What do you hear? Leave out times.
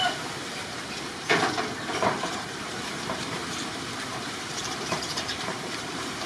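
Short high-pitched animal calls.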